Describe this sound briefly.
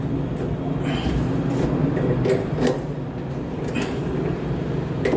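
A flexible water hose's coupling nut being threaded and hand-tightened onto a chrome angle valve under a sink: scattered light clicks and scrapes of metal fittings, over a steady low hum.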